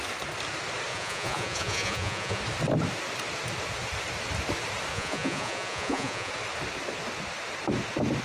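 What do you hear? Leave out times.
Scattered knocks and clicks of fishing gear being handled against the planks of a small boat.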